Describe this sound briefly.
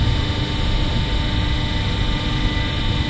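Steady machine hum, several even tones over a noisy hiss.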